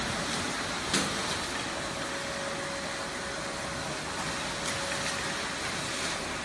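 Semi-automatic corrugated box folder-gluer running: a steady mechanical hum with a faint steady whine, and a few short clicks, the sharpest about a second in.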